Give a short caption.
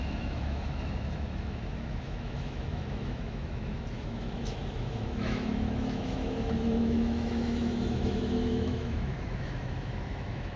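Roadside traffic noise with a nearby vehicle engine running.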